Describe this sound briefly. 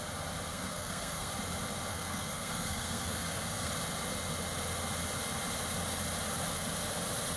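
CLAAS Lexion 580 combine harvester running under load while it cuts corn with an 8-row Geringhoff Rota Disc header: a steady drone of engine and threshing machinery with a high hiss on top. It grows gradually louder as the combine comes closer.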